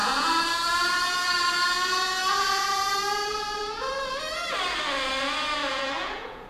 Krügerstraße, Mannheim, Deutschland - Favourite door C 2
Same door as C1 but recorded with a Sound Devices 702 field recorder and a modified Crown - SASS setup incorporating two Sennheiser mkh 20 microphones.
Baden-Württemberg, Deutschland